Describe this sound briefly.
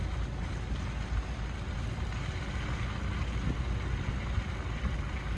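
A car driving along a forest road.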